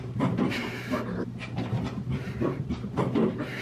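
A dog panting in quick, irregular breaths as it moves around in the hallway, over a low steady hum.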